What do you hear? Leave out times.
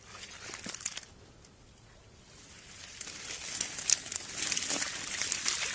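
Dozens of small fish flapping and slapping on wet mud as a full cast net is emptied, with water dripping from the mesh.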